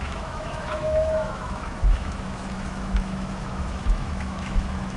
Poznan, Mateckiego Street, parking lot - sizzle of electric cables at the pylon
as soon as the air gets damp the wiring at the high voltage pylon starts to sizzle and crackle.